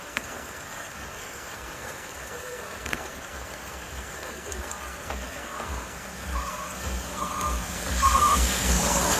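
Hand-pushed tyre-carving blade cutting a groove into wet, hard rubber tread, a rough scraping hiss that grows louder toward the end.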